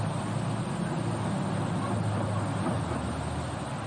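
Safari ride truck driving, its engine giving a low steady hum under road and wind noise. The engine hum drops away about three seconds in.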